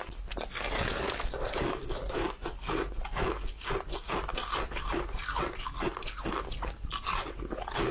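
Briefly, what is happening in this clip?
Close-miked biting and chewing of a porous slab of soft, crunchy ice: a dense, unbroken run of rapid crunches.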